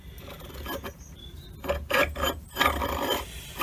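Metal parts of a lathe apron scraping and rubbing against each other as they are handled, in a run of short irregular scrapes beginning about halfway in.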